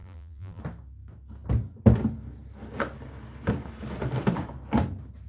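Plastic condenser water container of an Indesit IDC8T3 condenser tumble dryer being slid back into its slot in the top panel: a series of plastic knocks and scrapes, the loudest a little over one and a half seconds in.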